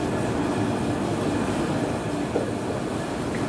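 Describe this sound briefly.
Steady low hum and hiss of room tone, with a few faint light ticks.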